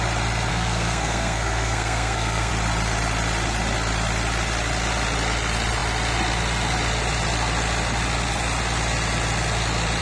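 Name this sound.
tractor engine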